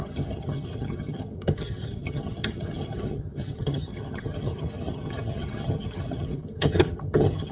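Wire whisk scraping and stirring dry brownie batter (flour and cocoa) around a ceramic mixing bowl, in an irregular rhythm. A few sharper knocks stand out, the loudest about six and a half seconds in.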